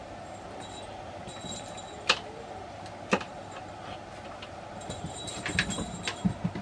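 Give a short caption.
A cat moving about on a hard laminate floor beside a crinkly fabric play tunnel.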